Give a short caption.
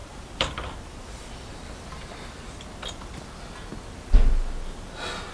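A large solar panel being handled against a van's side and a ladder.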